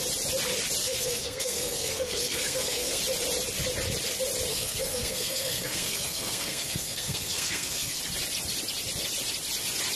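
Steady hiss of water running from a garden hose as potted plants are watered, with birds calling in the background.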